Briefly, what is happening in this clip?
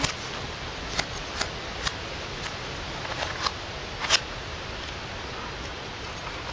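Sledgehammer smashing the plastic casing and debris of a CRT TV, played backwards.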